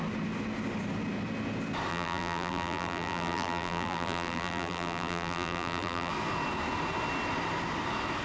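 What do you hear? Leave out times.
Inside a JR West Haruka limited express (281 series electric train) running at about 105 km/h: a steady rumble of wheels on rail and the hum of the car.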